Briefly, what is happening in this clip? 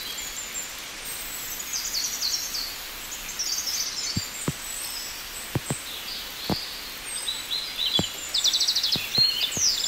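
Birdsong: many short, high chirps and calls from several birds.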